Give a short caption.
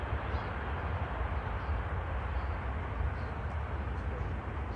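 Distant twin-jet airliner at takeoff thrust: a steady low rumble as it lifts off and climbs away.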